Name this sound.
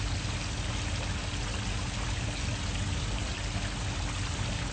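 trickling liquid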